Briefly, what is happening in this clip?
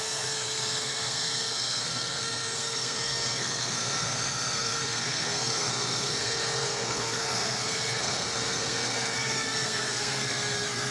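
Handheld electric power tool with a rotary bit running steadily and cutting into a block of ice, with a continuous motor whine.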